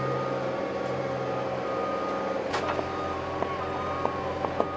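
A skid-steer loader's engine running steadily as it pulls CNG tubing through a straightener by a chain. Its low note shifts lower about two and a half seconds in. A high back-up beeping tone and a few sharp clicks are heard in the second half.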